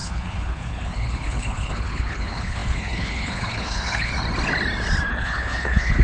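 Tamiya Rock Socker RC crawler's electric motor and gearing whining as the truck creeps up over a log, the pitch wavering with the throttle and climbing near the end. A couple of light knocks about five and a half seconds in, as the tyres climb the wood.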